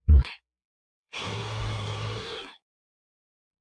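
A short thump about a third of a second in, then a cordless drill with a 3/8-inch fastener bit running steadily for just over a second, pre-drilling a screw hole in a pine board, and winding down as the trigger is released.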